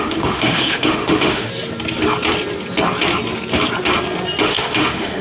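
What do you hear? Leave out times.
Wooden spoon stirring thick curry in an earthenware pot, scraping and knocking against the clay in irregular clicks.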